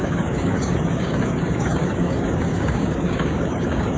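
EMBA 244 three-colour flexo folder-gluer casemaker with rotary die-cutter running in production: a steady, loud mechanical din with a low hum.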